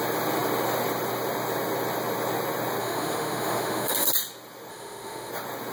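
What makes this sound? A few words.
cigar cutter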